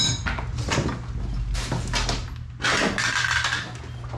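A paintbrush working fiberglass resin onto fiberglass mat: a few scratchy brush strokes and light knocks, the loudest about three seconds in, over a steady low hum.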